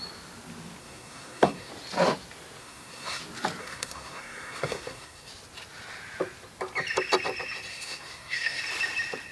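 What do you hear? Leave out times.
Knocks and taps of wooden panels and parts being handled on a wooden deck.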